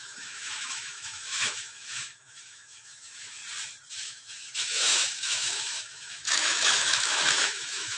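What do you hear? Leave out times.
Thin clear plastic grocery bags rustling and crinkling as items are packed into them and the bags are handled. The noise comes in irregular bursts.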